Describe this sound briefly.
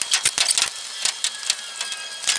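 Stainless-steel twin-wall flue pipe scraping and clinking against metal as it is fitted onto the pizza oven.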